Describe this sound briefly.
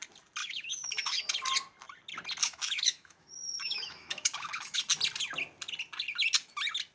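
Budgerigars chattering in bursts of rapid warbling.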